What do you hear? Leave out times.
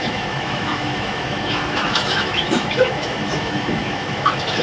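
Milk being poured from a bowl into small plastic cups: a faint trickle with scattered light drips and taps.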